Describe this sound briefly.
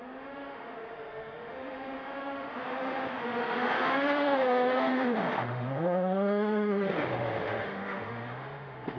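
A Ford Fiesta R2 rally car's naturally aspirated 1.6-litre four-cylinder engine is driven hard on gravel. It revs high and falls back again and again as the car is worked through the gears and lifts off for corners.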